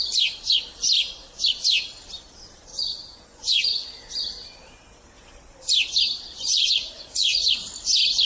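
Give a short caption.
Small bird chirping continuously in quick runs of sharp high notes, with a couple of short lulls.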